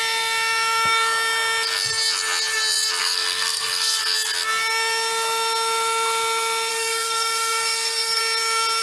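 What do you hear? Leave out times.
Handheld rotary tool running at a steady high pitch as it shapes a piece.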